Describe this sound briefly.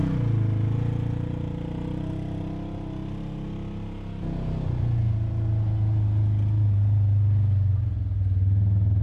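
Side-by-side UTV engine running and revving as the machine drives up onto an aluminum trailer.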